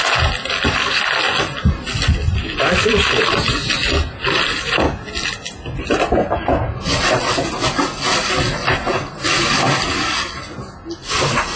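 Cardboard hobby box and foil-wrapped trading-card packs rustling and crinkling as the box is opened and its packs are pulled out and stacked, in about four bursts with light clicks between.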